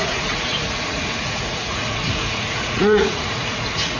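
Thin slices of beef frying in a stainless steel pan with a steady sizzle. A short hummed voice sound about three seconds in is the loudest moment, and a spoon clinks against the pan near the end.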